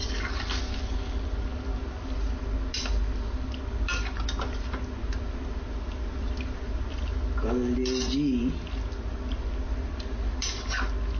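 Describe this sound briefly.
A cooking utensil stirring and clinking against a pot of goat liver.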